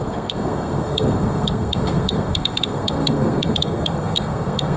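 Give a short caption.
Radalert Inspector Geiger counter's audio clicking.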